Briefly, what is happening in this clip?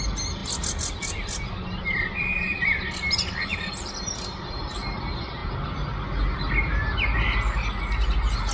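Songbirds singing in the morning: short, varied phrases and chirps, several overlapping.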